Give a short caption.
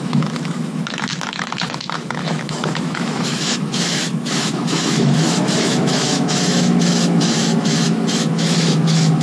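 Aerosol spray can being shaken.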